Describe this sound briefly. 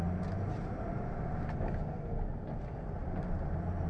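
Ford 6.0-litre Power Stroke V8 turbo diesel running under load as the truck drives off, heard from inside the cab.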